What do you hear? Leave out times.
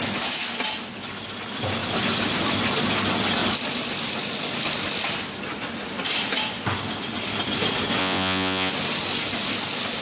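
Stick bundling and labeling machine running.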